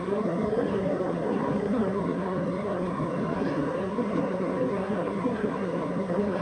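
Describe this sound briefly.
Atlas metal lathe running steadily with the whir of its gears and drive.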